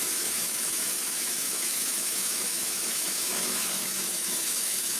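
Battery-powered ratchet running steadily with a high whine, backing out an 8 mm bolt that holds a starter solenoid.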